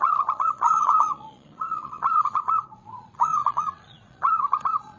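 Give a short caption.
Zebra dove cooing: short, rapid, trilled phrases repeated again and again.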